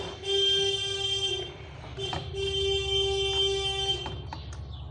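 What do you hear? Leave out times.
Scattered knocks and clicks as the amplifier board is handled and taken apart.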